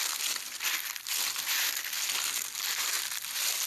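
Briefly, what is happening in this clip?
Dry fallen leaves crunching and crackling in a quick, irregular run as something moves through the leaf litter.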